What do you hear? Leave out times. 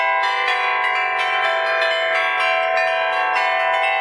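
A set of metal plate bells hung in rows on wooden frames, struck in a fast, continuous peal.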